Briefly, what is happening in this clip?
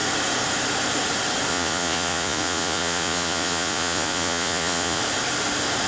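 Steady machine hum with a hiss, like a ventilation fan running.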